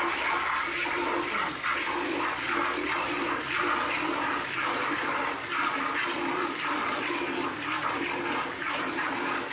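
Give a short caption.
Hand-milking a desi cow: streams of milk squirting in quick succession into a steel bucket, a continuous frothy hiss made of many small rapid spurts.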